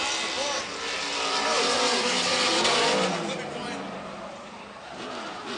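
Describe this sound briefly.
Two drift cars sliding in tandem, their engines revving hard with tyre squeal.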